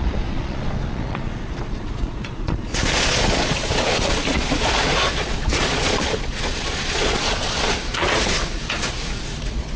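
Clear plastic trash bags rustling and crinkling as they are handled and pushed around, a dense crackling that starts about two and a half seconds in and dies down about eight and a half seconds in, over a steady low rumble.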